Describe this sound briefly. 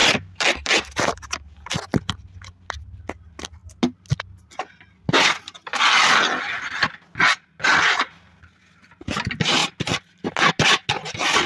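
Small red plastic scraper dragged in quick, repeated strokes along a glossy board, a rasping scrape that comes in runs of many strokes with short pauses between runs.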